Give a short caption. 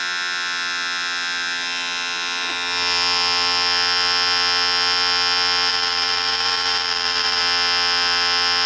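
Electric hair clipper running steadily.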